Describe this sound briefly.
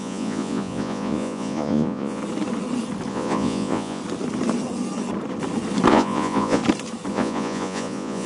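Off-road vehicle engine running at a steady pitch while driving over rough ground.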